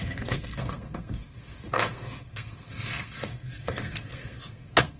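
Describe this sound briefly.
Phillips screwdriver backing out the bottom-cover screws of a Dell Latitude E6330 laptop, with hands handling the laptop.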